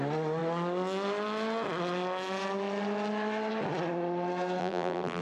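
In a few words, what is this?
rally car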